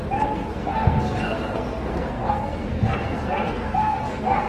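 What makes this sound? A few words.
dog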